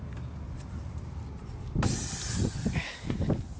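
Outdoor garden-hose spigot turned on: a sudden hiss of water rushing through the valve about halfway in, fading over about a second, followed by a few dull knocks.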